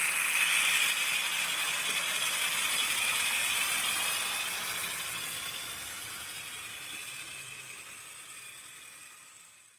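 Tri-ang TT scale Windsor Castle model steam locomotive running steadily around its track, its small electric motor and wheels making a continuous mechanical whirr. About three and a half seconds in it begins to fade gradually, and it is gone just before the end.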